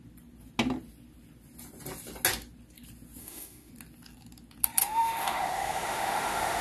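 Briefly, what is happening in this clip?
A few faint taps.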